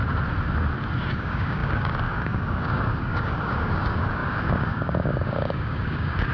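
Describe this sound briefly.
Steady low rumble and rushing noise of a boat under way, with wind on the microphone.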